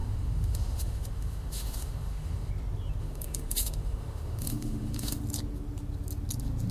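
Small kitchen knife cutting and scraping the papery skins off cloves: scattered short crisp crunches and scrapes, a few in quick clusters. A steady low rumble runs underneath.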